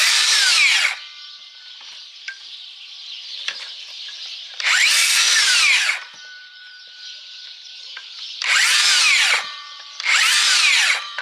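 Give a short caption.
DeWalt 60V Flexvolt DCS578 brushless cordless circular saw making about ten short cuts through thin tree branches. Each time the motor whines up, cuts briefly and winds down quickly under its electric brake.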